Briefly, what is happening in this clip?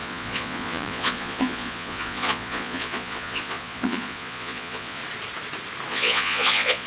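Water being dipped from a clay pot and poured.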